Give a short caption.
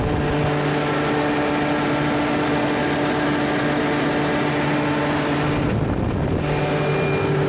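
Cummins GTA28 natural gas V12 engine of a 500 kW standby generator set running steadily at its constant 1800 rpm, heard from inside its sound-attenuated enclosure.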